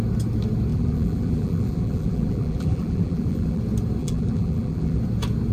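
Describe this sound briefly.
Steady low cabin rumble of an Airbus A330-300 with its Pratt & Whitney PW4000 engines running, with a few faint clicks now and then.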